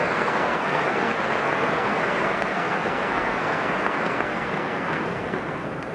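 Spectators applauding a tennis match, a dense clapping that slowly dies away toward the end.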